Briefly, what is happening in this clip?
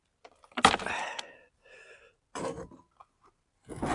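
Wood chip mulch being scraped and crunched off the top of a plastic potato pot by hand, in a few short bursts with pauses between.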